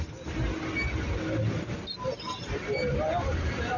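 Town street traffic: vehicle engines running at low speed, with people's voices in the background.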